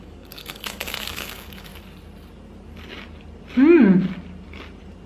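A crisp bite into a fried sigara börek roll: a crackly crunch of the thin fried pastry lasting about a second and a half, then quieter chewing. About three and a half seconds in comes a brief hum from the eater, rising then falling in pitch.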